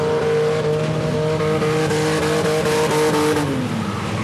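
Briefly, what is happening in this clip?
Compact demolition-derby cars' engines revving hard around a figure-8 track.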